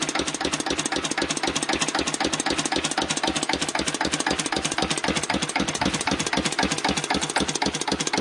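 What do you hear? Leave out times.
Lister CS stationary diesel engine running steadily with no load, a regular, rapid clatter.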